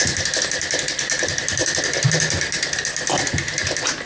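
Jaxon Saltuna 550 spinning sea reel being cranked to wind line onto the spool: a rapid, even ticking from the turning reel.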